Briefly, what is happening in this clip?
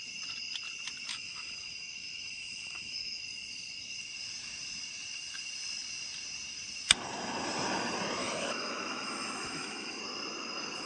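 Night insects chirring steadily on two high notes, with scattered sharp clicks while the camp stove parts are handled.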